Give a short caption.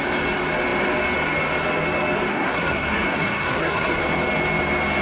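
Robot vacuum cleaner running with a steady whirring hiss and a constant high whine.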